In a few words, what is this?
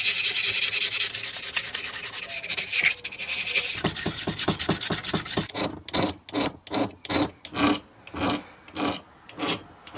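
metal file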